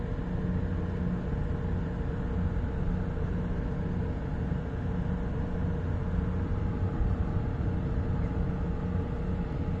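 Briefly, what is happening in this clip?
Light rail train running steadily: an even rumble with a constant hum.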